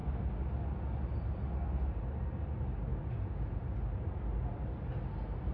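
Steady low rumble of outdoor background noise, even and unbroken, with no distinct events standing out.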